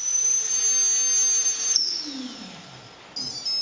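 Brushless outrunner motor, 1000Kv, spinning with no propeller under its ESC, giving a loud high steady whine that climbs slightly, then spinning down with a falling whine about halfway through as the throttle comes off. Near the end, a short burst of high beeping.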